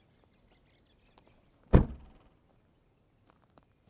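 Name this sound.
truck engine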